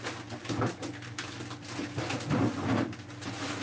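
Groceries being handled and put away: scattered light knocks and rustling from packages and containers being moved.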